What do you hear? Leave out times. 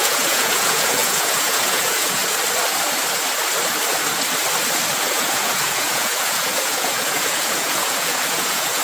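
Mountain stream rushing over rocks, a steady wash of water.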